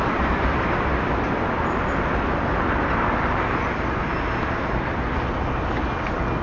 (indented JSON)
{
  "title": "Żołnierska, Olsztyn, Poland - Obserwatorium - Wschód",
  "date": "2014-06-03 16:53:00",
  "description": "Recorded during audio art workshops \"Ucho Miasto\" (\"Ear City\"):",
  "latitude": "53.77",
  "longitude": "20.49",
  "altitude": "141",
  "timezone": "Europe/Warsaw"
}